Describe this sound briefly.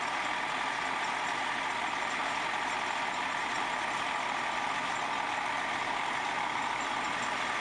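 Diesel engine of a Prevost H3-45 motor coach idling close by, steady, with a constant whine.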